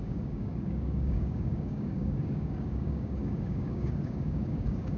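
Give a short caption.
Airbus A320 jet engines heard from the cabin over the wing, spooling up for takeoff.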